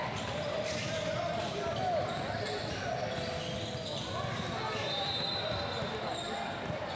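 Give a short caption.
Basketball game sounds in a large gym: a ball dribbling on the hardwood floor, sneakers squeaking, and voices of players and spectators, all echoing in the hall.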